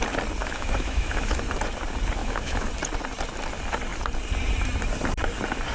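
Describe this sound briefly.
Ibis Ripmo v2 mountain bike rattling and clattering down rocky trail.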